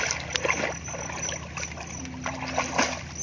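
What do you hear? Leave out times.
Shallow muddy water trickling and splashing around bare feet wading through a flooded rice paddy.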